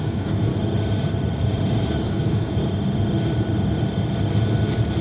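USB rechargeable electric arc lighter with its arc running: a steady high-pitched electric whine that cuts off suddenly near the end as the arc switches off.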